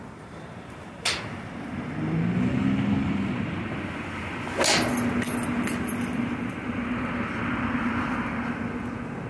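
A gap wedge strikes a golf ball off a driving-range mat: one sharp click about four and a half seconds in, followed closely by a weaker click, with a fainter click earlier. A low steady hum starts with the shot and stops near the end.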